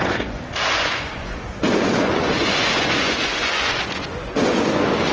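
Fireworks going off: four sudden bursts, about at the start, near one second, near two seconds and about four and a half seconds in, each trailing off into a long noisy rush.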